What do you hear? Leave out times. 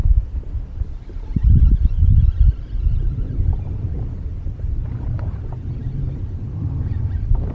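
Wind rumbling on the camera microphone over the water, with a few light clicks and knocks from handling the fishing gear in the kayak.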